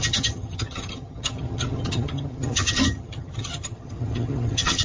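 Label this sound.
ratchet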